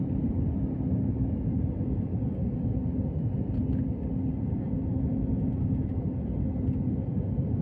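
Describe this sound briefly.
Jet airliner's turbofan engine and rushing air heard from inside the cabin beside the wing in flight: a steady, loud roar with a steady low hum running through it.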